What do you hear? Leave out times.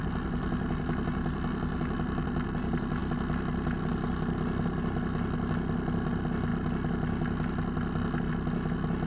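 Cummins M11 straight-six diesel in a Freightliner FLD112 truck idling steadily.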